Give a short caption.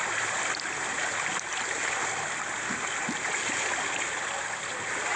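Swimming-pool water lapping and sloshing right at the microphone, which sits at the water surface, over a steady hiss. Now and then a small splash, as a child slaps the water with its hands.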